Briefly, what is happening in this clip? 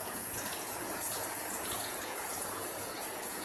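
Heavy rain pouring steadily in a thunderstorm.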